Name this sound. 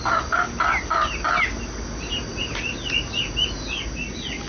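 chicken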